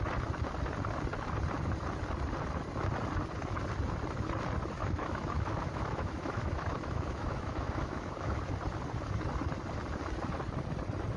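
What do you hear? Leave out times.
Bajaj Pulsar 150 motorcycle's single-cylinder engine running steadily at a cruise of about 50 km/h, mixed with steady wind and road noise.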